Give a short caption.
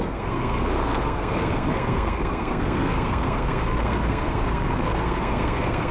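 Small go-kart engine running steadily while driving over rough grass, very loud and close, with a thin steady whine.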